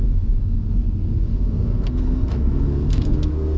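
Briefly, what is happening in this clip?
Toyota GR86 on the move in the rain, heard from inside the car: a heavy low rumble of tyres on a wet road.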